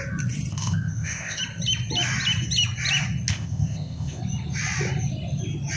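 Birds calling outdoors: quick runs of high chirps, with crows cawing, over a steady low background rumble.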